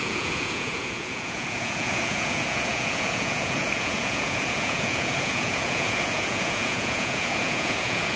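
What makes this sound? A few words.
rushing water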